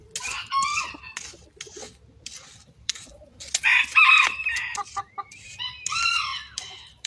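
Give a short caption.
Chickens calling.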